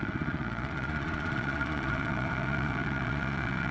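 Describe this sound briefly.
Single-cylinder diesel engine of a two-wheel walking tractor (power tiller) running steadily under load as it drags a loaded trailer through deep, sticky mud.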